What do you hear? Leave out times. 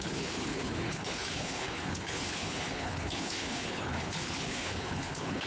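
Automatic blister cartoning machine running: a steady mechanical clatter from its conveyors and pushers.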